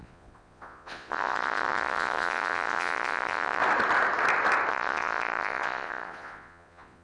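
Audience applauding in a large hall. It starts about a second in, holds steady, then fades out near the end.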